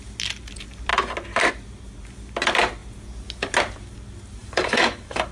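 Plastic dice being pressed into the slots of a board game box's plastic insert: a series of sharp clicks, about one a second.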